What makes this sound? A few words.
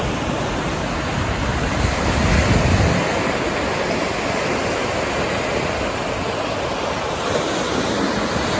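ocean surf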